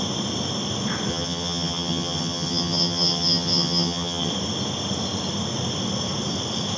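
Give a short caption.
Night insects.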